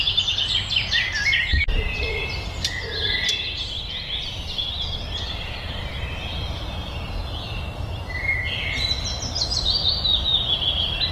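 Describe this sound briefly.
Several songbirds singing, with dense overlapping chirps and trills over a steady low rumble.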